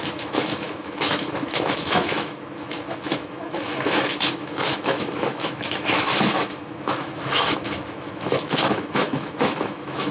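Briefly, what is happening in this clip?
Brown packing tape being peeled and ripped off a cardboard box by hand, in irregular ripping and crinkling bursts.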